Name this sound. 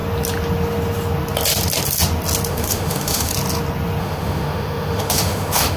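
eating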